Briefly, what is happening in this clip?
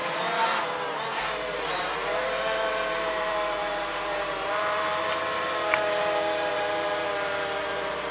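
DJI Phantom FC40 quadcopter's four electric motors and propellers whirring as it lifts off.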